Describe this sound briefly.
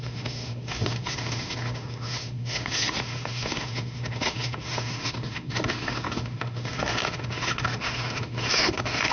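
A sheet of white paper being folded and creased by hand into an origami model: irregular rustling and crinkling with sharper crackles.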